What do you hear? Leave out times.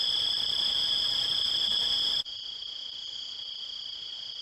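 Night chorus of crickets and other insects: steady high-pitched trilling.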